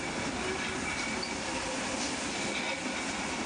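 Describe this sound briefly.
Steam locomotive rolling slowly past on station tracks: a steady running rumble, with the wheels clattering over the rail joints.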